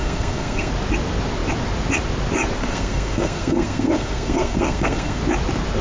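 Steel dip-pen nib scratching across paper in short, quick strokes as a face is inked: about a dozen faint scratches, the loudest coming in the middle.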